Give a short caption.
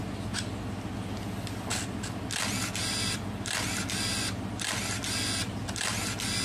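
Canon EOS Kiss film SLR firing its shutter over and over.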